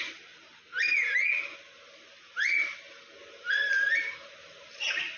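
Caged parrot giving four short whistled calls, each sliding up in pitch, a couple holding or stepping up at the end.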